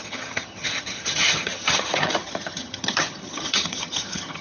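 Paper pages of a printed booklet being turned and handled: a series of faint, short rustles and crinkles.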